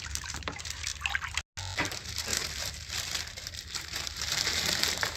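Water in a plastic bucket being stirred with a wooden stick, swishing and splashing unevenly. The sound cuts out completely for a moment about one and a half seconds in.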